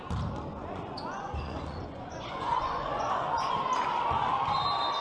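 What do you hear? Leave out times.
Volleyball match sounds in a large, echoing sports hall: scattered dull thuds of the ball being hit and bouncing on the court, under many players' and spectators' voices calling and cheering.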